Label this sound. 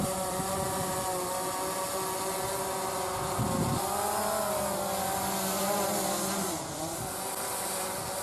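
drone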